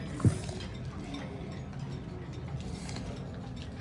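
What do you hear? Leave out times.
Small clicks and rustling of handling close to the microphone.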